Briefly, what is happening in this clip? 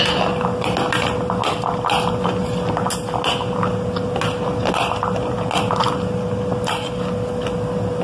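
Eating pomegranate arils with a metal spoon: scattered, irregular sharp clicks of the spoon against a glass plate, with the arils and their seeds being crunched in chewing. A faint steady hum lies underneath.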